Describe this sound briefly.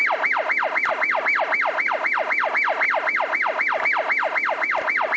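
Ambulance siren sounding a fast, evenly repeating warble.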